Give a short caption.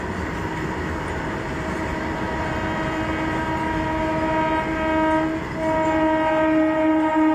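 Steady rumble of a train running on the tracks.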